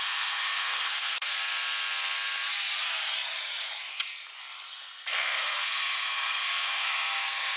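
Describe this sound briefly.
Norwood LumberPro HD36 portable bandsaw mill running, its engine driving the band blade through an elm log. The engine note drops back several times and revs up again each time.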